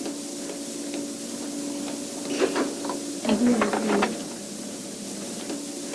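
Steady hiss with a constant low hum, broken by a few brief clicks and rattles about two and a half and three and a half seconds in.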